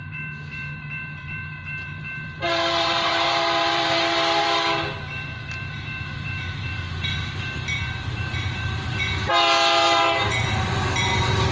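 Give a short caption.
Approaching diesel freight train sounding its multi-chime air horn in the grade-crossing pattern: long, long, short, long, each blast louder than the one before, the last the loudest. Under the horn runs the steady, growing rumble of the locomotives.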